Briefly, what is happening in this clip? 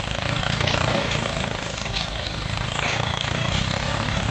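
Small motor of a handmade miniature Massey Ferguson 385 model tractor running steadily as it pulls a two-disc plough through sand.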